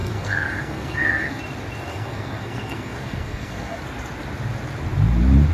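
Heavy rain falling steadily on tree foliage, with a few short bird chirps in the first half and a low hum rising near the end.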